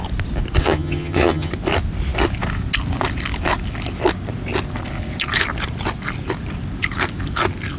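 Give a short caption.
A person eating grilled rice-field crab close to the microphone: irregular crisp crunches of the shell between bouts of chewing.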